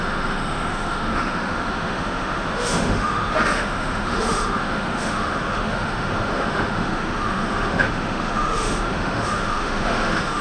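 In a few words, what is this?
reversing alarm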